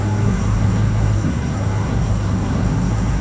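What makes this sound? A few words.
motor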